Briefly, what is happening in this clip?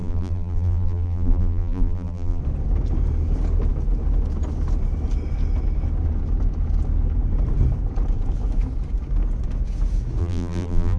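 Jeep driving slowly over a rough dirt trail: a steady low engine drone with tyre and road noise, and a few brief knocks and rattles as it goes over bumps.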